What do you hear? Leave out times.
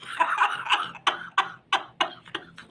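A man laughing.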